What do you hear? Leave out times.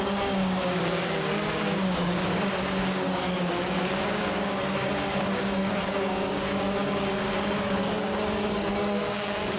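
DJI Phantom quadcopter's motors and propellers whining steadily, heard close from its own onboard camera, the pitch wavering a little as the drone descends slowly toward landing.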